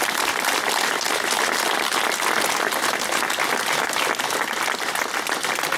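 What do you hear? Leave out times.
Crowd applauding.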